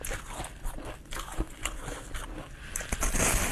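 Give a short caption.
Close-up crunching and chewing: a crumbly white flaky slab being bitten.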